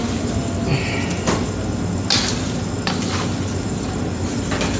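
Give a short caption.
Plastic dough scraper working risen bread dough in a stainless steel bowl: scraping and a few sharp knocks of the scraper and hands against the bowl, the first with a brief metallic ring.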